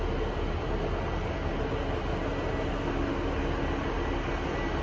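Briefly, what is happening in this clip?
Diesel multiple unit (British Rail Class 150) standing at the platform with its underfloor diesel engines running steadily, a constant low rumble and hum.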